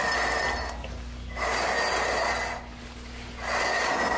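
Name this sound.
mugs sliding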